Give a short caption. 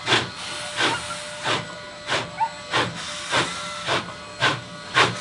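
Union Pacific No. 844, a 4-8-4 steam locomotive, pulling away, its exhaust chuffing over a steady steam hiss.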